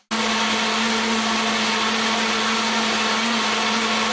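Countertop blender motor running steadily at speed, blending soaked sea moss and water into gel. It cuts in abruptly after a brief moment of silence, then holds an even, unchanging hum.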